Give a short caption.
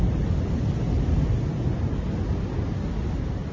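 Rough Black Sea surf breaking on the shore in a steady, heavy rush, with wind buffeting the microphone.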